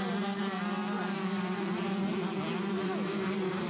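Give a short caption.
Several small two-stroke minicross bikes riding round the track, their engines buzzing and revving up and down as they pass. A steady lower engine drone runs underneath.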